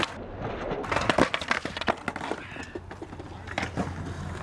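A skateboard slamming onto a steel handrail and concrete as the skater bails, a loud hit at the start followed by a run of sharp clattering knocks as the loose board tumbles across the concrete. It is a bad slam in which the skater broke his leg.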